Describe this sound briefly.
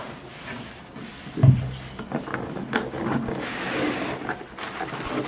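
Hands handling a sneaker.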